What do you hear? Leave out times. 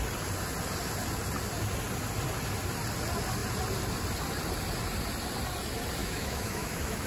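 Steady rush of water pouring from stone wall fountain spouts and splashing into a pond.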